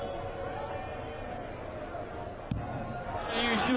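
A steel-tipped dart striking a bristle dartboard with one sharp tick nearly three seconds in, over a steady murmur of the arena crowd. The crowd then breaks into loud cheering near the end as the dart wins the leg on the double.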